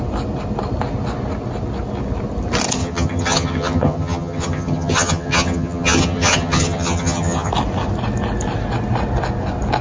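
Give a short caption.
Domestic rabbit crunching raw baby carrots.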